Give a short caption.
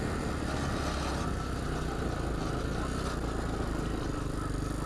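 1998 Arctic Cat 300 ATV's single-cylinder four-stroke engine pulling under throttle while riding.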